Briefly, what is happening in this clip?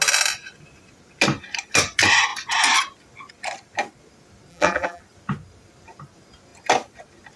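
Small plastic parts and tiny metal screws of a toy model steam locomotive clicking, rattling and scraping as it is taken apart by hand with a small screwdriver. Scattered irregular clicks.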